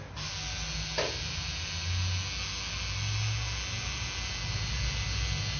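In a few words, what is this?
tattoo machine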